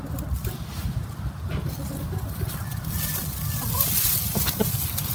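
Chickens foraging in dry grass, a few short, soft clucks in the second half over a steady low rumble.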